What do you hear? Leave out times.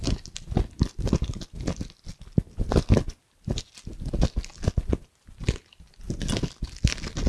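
A metal ear hook and tweezers scrape and pick crusty, hardened fake ear debris inside an ear model's canal.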